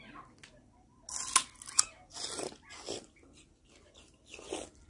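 A puppy crunching and chewing dry, fibrous food pieces from a bowl: a series of irregular crunches, the loudest between one and two seconds in.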